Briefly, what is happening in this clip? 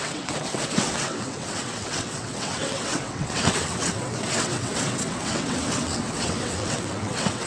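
Footsteps of someone walking on a city pavement, with irregular knocks of a handheld camera, over steady street noise and snatches of voices.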